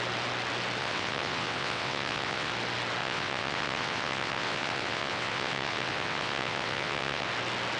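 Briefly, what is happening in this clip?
Loud, steady AM static hissing from a Kenwood transceiver's speaker on CB channel 28 with no station talking, over a low steady hum.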